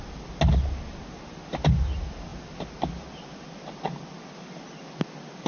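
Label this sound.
hand tool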